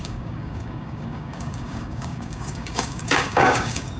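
A table knife scratching faintly as it slits the plastic shrink wrap on a trading card box, then the wrap crinkling sharply three times about three seconds in as it is torn away, the third crinkle the loudest.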